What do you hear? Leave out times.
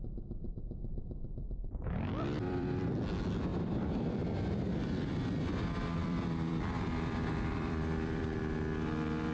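Single-cylinder engine of a Suzuki GSX-R150 running hard at speed, with wind rush.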